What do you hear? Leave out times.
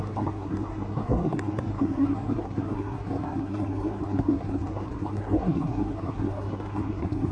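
Aquarium filter and aeration running: a steady low hum under continuous bubbling, trickling water.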